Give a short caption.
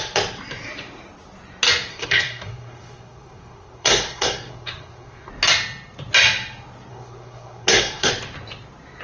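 Half-inch click-type torque wrench clicking as each lug nut reaches its set torque of 85 ft-lb.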